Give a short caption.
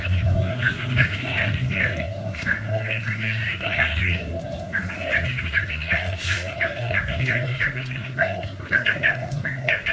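Birds calling.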